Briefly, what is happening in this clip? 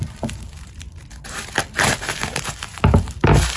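Plastic packaging crinkling and tearing as a black plastic mailer and clear plastic wrap are pulled open by hand. Irregular rustles and sharp crackles.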